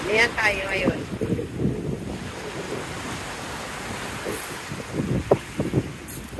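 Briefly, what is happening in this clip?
Sea waves washing onto a pebble beach, with wind buffeting the phone's microphone.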